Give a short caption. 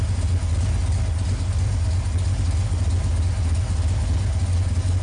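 Freshly built 440 big-block V8 with a dual-carburetor tunnel ram, running steadily on one of its first runs with a deep low rumble.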